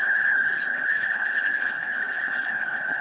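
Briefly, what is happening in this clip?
Field recording playing as a dance soundtrack.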